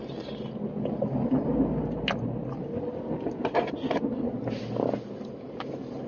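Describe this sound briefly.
A man biting into and chewing a slice of pizza close to the microphone, with small sharp clicks and crunches scattered through.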